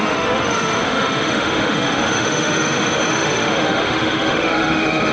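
Model trains running on an exhibit layout: a steady rolling rail noise with faint, thin high tones above it.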